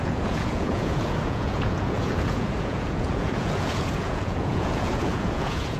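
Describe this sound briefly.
Steady wash of shallow surf running up and back on a sandy beach, with wind noise on the microphone.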